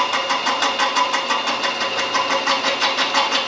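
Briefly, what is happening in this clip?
Cincinnati vertical milling machine running, spindle turning a hand tap in the drill chuck for power tapping.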